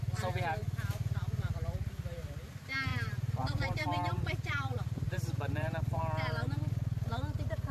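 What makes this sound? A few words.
motorcycle engine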